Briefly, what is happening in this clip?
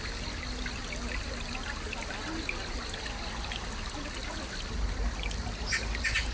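Shallow stream trickling over pebbles.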